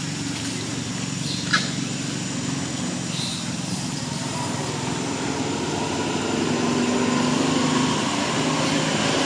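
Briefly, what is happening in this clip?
An engine running steadily nearby.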